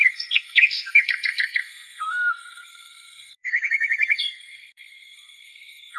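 Birds chirping and whistling: a short whistled note repeated about every three seconds, with fast trills of quick chirps in between.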